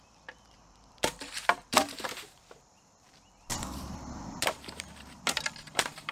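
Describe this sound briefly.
Dry branches and sticks of firewood dropped and tossed onto a pile on the ground: irregular wooden knocks, clatters and cracks with short pauses between them.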